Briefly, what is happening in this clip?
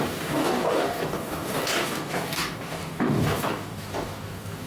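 Cardboard box being opened by hand, the lid sliding and scraping against the box.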